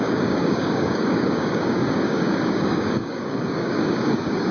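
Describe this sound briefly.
Steady rush of ocean surf breaking on a beach, an even wash of noise with no distinct events.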